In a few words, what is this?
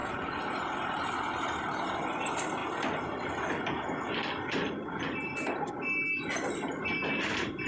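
truck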